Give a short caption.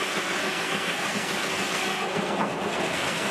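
Circular sawmill running: the headsaw and log carriage clatter on steadily over a constant low hum.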